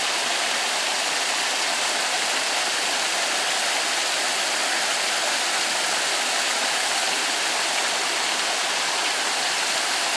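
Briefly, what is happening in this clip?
Small woodland waterfall, a forest stream spilling in thin falls over a rock ledge.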